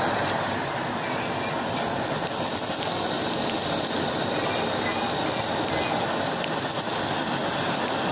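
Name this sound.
gas torch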